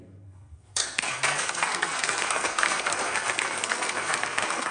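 Audience applauding: many people clapping, starting suddenly about half a second in and continuing.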